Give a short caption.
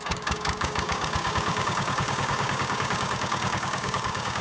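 Engine of a 7 hp Mitsubishi MR800 walk-behind hand tractor starting up.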